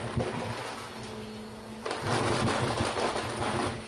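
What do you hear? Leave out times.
Bissell upright vacuum cleaner running on carpet.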